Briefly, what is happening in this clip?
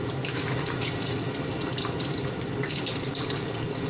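Thai fish cakes deep-frying in hot vegetable oil in a wok: a steady sizzle with many small crackles as more patties go into the oil.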